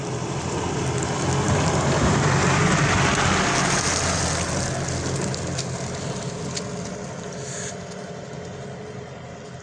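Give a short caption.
Off-road 4x4 engines running on a dirt forest track, with tyres crunching over dry leaves and soil.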